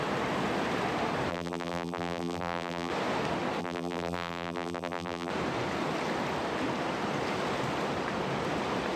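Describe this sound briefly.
Shallow mountain river rushing steadily over a stony riffle.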